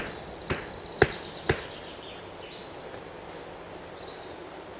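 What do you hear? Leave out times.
A tent peg being knocked into the ground.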